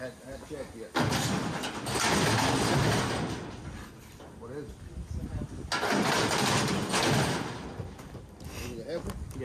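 Steel livestock squeeze chute and headgate rattling and clanging, in two loud bouts of about two seconds each, while it holds a bison calf.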